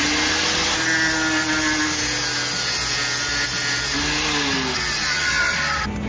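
Angle grinder grinding on a steel alternator mounting bracket. It starts abruptly and spins up, runs steadily with its pitch wavering briefly about four seconds in as it bites, and cuts off shortly before the end.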